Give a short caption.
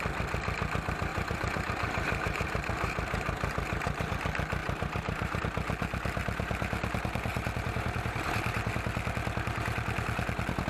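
Ursus C330 tractor's two-cylinder diesel engine running as the tractor drives, a loud, even, fast exhaust chug heard close to the exhaust stack.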